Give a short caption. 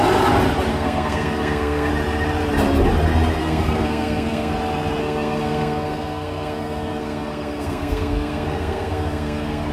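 Refuse truck's engine running steadily as its hydraulic crane lifts an underground waste container.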